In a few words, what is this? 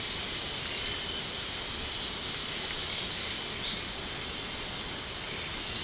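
insects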